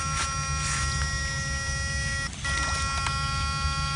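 Backpack electrofishing unit's inverter giving a steady electric whine of several high tones while its bamboo-pole electrodes are live in the water. The whine cuts out for a moment about two and a half seconds in and comes straight back, over a low rumble.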